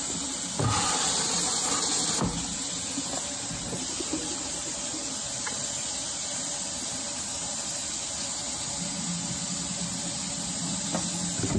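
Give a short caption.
Kitchen faucet running, the stream splashing over a rubber gas mask held under it for rinsing.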